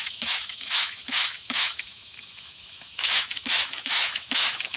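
Hand spray bottle pumped rapidly, each squeeze giving a short hiss of spray with a faint click at its start: a quick run of about six sprays, a pause of about a second, then another run of about five.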